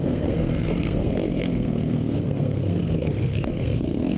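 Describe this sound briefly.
Motocross dirt bike engine under hard riding, revving up and dropping back over and over.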